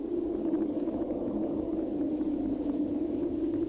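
A loud, steady low drone with a faint hiss above it, unchanging in pitch.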